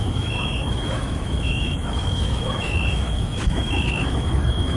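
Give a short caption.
Insect chirping, most likely a cricket.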